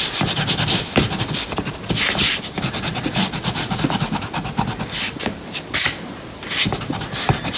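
Pencil-top rubber scrubbing back and forth on watercolour paper, erasing pencil lines in quick, faint strokes, with a sharper tick about five and a half seconds in.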